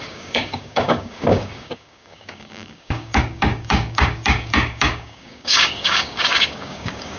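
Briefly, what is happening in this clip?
Spanner and hands working on a Series 1 Land Rover steering linkage rod held in a steel bench vise, loosening its ball-joint end: a string of short metallic clicks and knocks with brief scraping.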